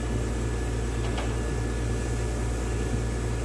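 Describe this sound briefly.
Tractor-mounted borewell drilling rig running steadily while drilling, a loud, even machine drone with a deep low hum and a faint steady whine above it.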